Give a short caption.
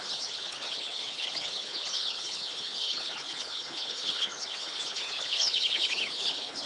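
A steady, dense chorus of high-pitched chirping and rapid trilling from many small animals in the surroundings.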